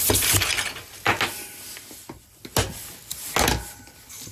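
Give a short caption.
Steel knife blade being hand-sanded on wet sandpaper, rubbing back and forth in quick strokes with a steady rasp.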